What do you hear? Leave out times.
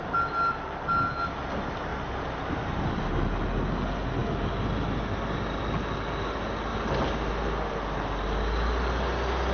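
Diesel heavy equipment running.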